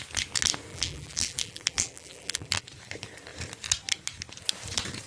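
Rubber-gloved hands rubbing and moving close to the microphone, making irregular sharp crackles and clicks.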